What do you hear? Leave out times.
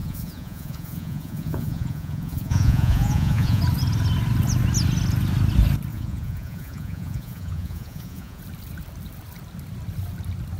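A wet cast net being gathered and arranged by hand, water trickling and dripping from it, over a low steady rumble.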